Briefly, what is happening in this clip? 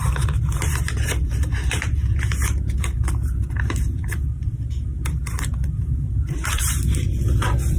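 Paper being folded and creased by hand: irregular crinkles and sharp crackles, over a low steady hum.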